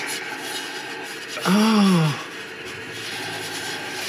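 Leather work gloves rubbing and scraping against a pit-fired ceramic bowl as it is turned in the hands. About halfway through, a man makes one drawn-out vocal sound that rises and then falls in pitch.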